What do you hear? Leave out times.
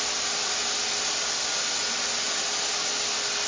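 Harbor Freight HVLP turbine paint sprayer running: a steady rush of air through the hose and spray gun over a constant hum from the turbine blower.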